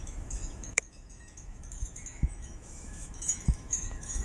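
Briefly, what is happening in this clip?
Scattered light clicks and knocks of hand work on a fuel-vent hose and its spring clip, with a few short, faint ringing notes in the background.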